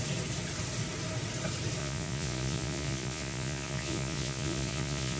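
Kitchen tap turned on and running steadily, water splashing into a sink.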